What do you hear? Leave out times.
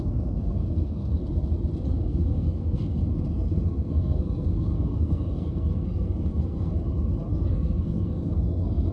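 Steady low cabin noise of a Ryanair Boeing 737's jet engines and airflow during the climb after takeoff, heard from inside the passenger cabin.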